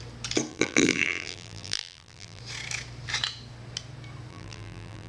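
Clear adhesive tape being pulled off its roll and torn: a few short rasping bursts and small clicks of handling, over a steady low hum.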